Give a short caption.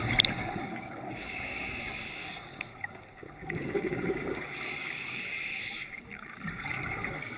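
Scuba diver breathing through a regulator, heard underwater.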